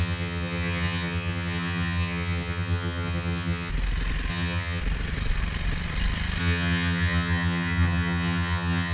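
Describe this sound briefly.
Dirt bike engine running under way, heard from the rider's helmet, with rumbling at the microphone.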